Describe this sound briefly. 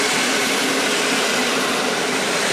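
Passenger coaches of a PKP Intercity train behind an EP09 electric locomotive rolling past.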